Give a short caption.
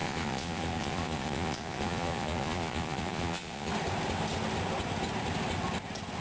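Antique cylinder washing machine running.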